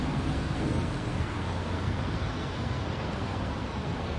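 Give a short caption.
Road traffic on a busy city street: a steady noise of cars going past.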